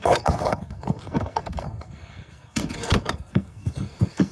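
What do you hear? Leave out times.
Handling noise on a phone's microphone: irregular knocks, clicks and rustling as the phone is carried and moved about in a hand.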